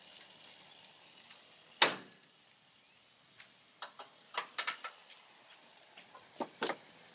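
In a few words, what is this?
ratchet strap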